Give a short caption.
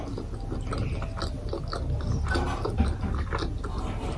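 Close-miked chewing and biting of buckwheat flatbread (fapar ko roti), with many small mouth clicks throughout.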